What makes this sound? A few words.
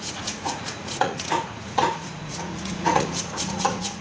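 fish scaling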